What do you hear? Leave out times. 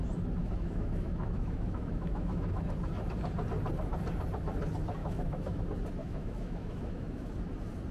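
Metro escalator running: a steady low rumble of the machinery.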